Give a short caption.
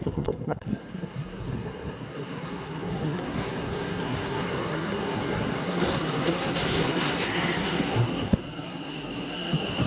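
London Overground electric multiple unit running alongside the platform. A rumble builds as it approaches.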